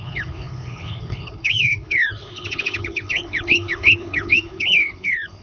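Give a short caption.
Pelanduk semak babbler calling.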